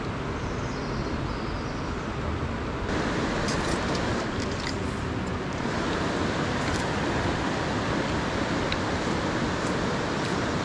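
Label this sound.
river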